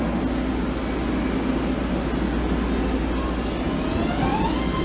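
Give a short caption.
BART Legacy Fleet train hums steadily while standing.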